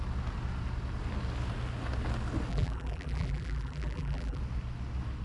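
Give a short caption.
Car towing a small touring caravan pulling away down a drive.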